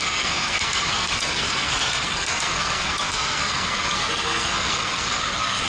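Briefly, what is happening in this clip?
Model railway train running steadily along the track: a continuous rumble with light, irregular ticking.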